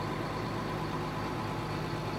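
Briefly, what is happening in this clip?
Peterbilt 330 dump truck's diesel engine running steadily.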